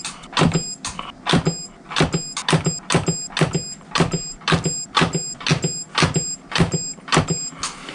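K-Weld capacitor-less battery spot welder firing, welding pure nickel strip onto the ends of LiFePO4 32650 cells: a quick run of sharp snapping clicks, about two a second, that stops near the end.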